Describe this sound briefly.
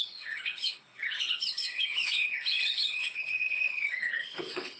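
White-rumped shama (murai batu) singing: a fast run of varied chirps and whistled phrases.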